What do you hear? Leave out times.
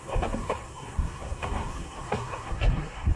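Plastic casing of a Panasonic radio cassette player knocking and clattering as it is handled and turned over on a workbench.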